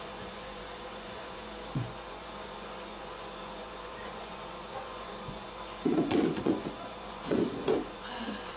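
Steady hum with a short knock about one and a half seconds in, then two clusters of loud clattering knocks about five and a half to seven and a half seconds in as a plastic step stool is moved and set down on a tiled floor.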